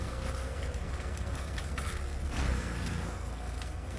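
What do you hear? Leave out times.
Compact track loader fitted with a forestry mulcher running steadily as it pushes into brush and small pine trees.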